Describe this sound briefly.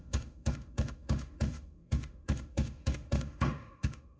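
A hammer repeatedly striking a dishwasher tablet in a sink.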